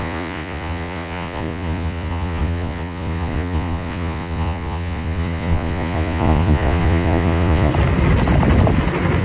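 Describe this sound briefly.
Wind rushing over the microphone and tyres rolling over a dirt trail during a fast mountain-bike descent, with scattered knocks and rattles from bumps.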